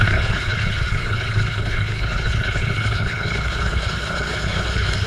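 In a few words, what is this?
kart engine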